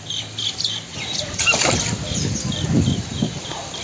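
Low knocks and rubbing from a floating plastic drum as the person sitting in it shifts her weight, with one brief squeak about one and a half seconds in. A small bird keeps chirping, about three or four short chirps a second.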